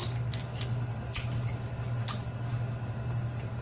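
Close-up eating sounds of rotisserie chicken being picked off the bone and eaten: a handful of sharp, scattered clicks and smacks over a steady low hum.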